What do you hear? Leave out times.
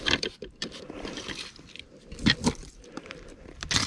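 A wooden ice-fishing tip-up being handled and lifted out of a slushy ice hole: irregular crunching of slush and ice and knocks of the wooden frame.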